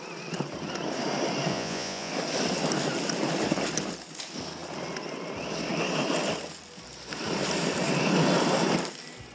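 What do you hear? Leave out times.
Radio-controlled crawler truck driven in about four bursts of throttle, its tyres churning and scrabbling in loose dirt, with a faint electric motor whine.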